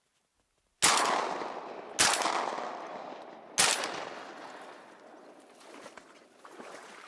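Three shotgun shots fired at flying ducks, the first about half a second in and the next two roughly one and a half seconds apart, each sharp report followed by a long fading echo. The first two shots miss; the third hits.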